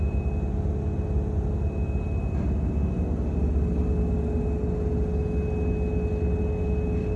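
Steady mechanical hum with a low rumble and a faint, steady high whine.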